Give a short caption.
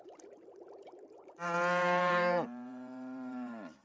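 Aquarium water bubbling.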